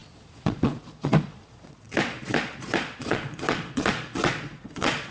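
Chef's knife slicing a red onion and knocking on a plastic cutting board: two scattered cuts, then from about two seconds in a steady run of about three chops a second that stops near the end.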